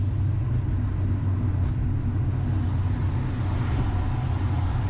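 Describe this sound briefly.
Toyota Celica GT-Four ST165's turbocharged 3S-GTE inline-four heard from inside the cabin while driving.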